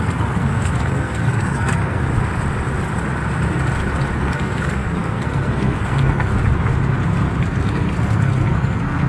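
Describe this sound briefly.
A machine running steadily with a constant low hum, with a few faint clicks.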